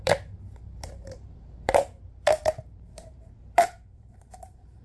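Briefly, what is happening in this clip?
Orange ribbed plastic pop tube toy being bent and stretched in latex-gloved hands, its corrugated segments snapping in quick clusters of sharp crackling pops.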